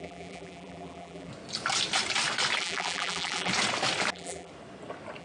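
Open aluminium can of watermelon water shaken with a hand cupped over its opening: the liquid sloshes in quick rapid strokes for about two and a half seconds, starting about one and a half seconds in.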